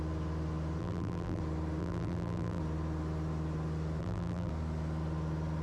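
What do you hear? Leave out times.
Cessna 172's piston engine and propeller running steadily at takeoff power, heard inside the cabin, through the takeoff roll, liftoff and climb-out.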